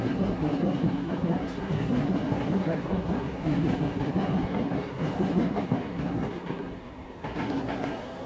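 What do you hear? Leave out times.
Hankyu 1000-series electric commuter train passing close by, with the steady rumble and clickety-clack of its wheels over rail joints.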